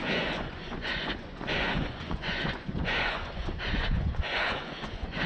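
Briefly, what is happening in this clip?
A runner's breathing and footfalls, close to a body-worn camera, in a steady rhythm while running, with rumbling wind noise on the microphone underneath.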